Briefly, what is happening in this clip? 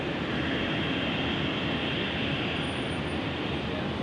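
Airbus A220's Pratt & Whitney geared turbofan engines running at taxi power, heard from a distance as a steady rush.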